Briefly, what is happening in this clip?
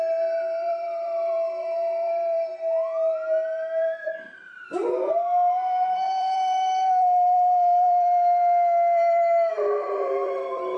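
A husky-type dog howling in long, held notes along with the rising and falling wail of passing fire engine sirens.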